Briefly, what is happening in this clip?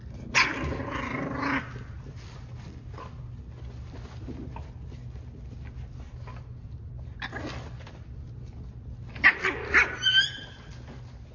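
French bulldog puppies play-fighting, yapping and growling in short bursts.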